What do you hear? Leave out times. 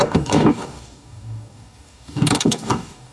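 Ratchet wrench worked in short strokes, tightening a bolt on a throttle pedal bracket.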